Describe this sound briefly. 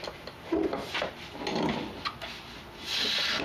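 Pitman arm puller's forcing screw being turned with a breaker bar and socket: scattered metal clicks and short creaking and rubbing sounds as the screw is tightened against the pitman shaft.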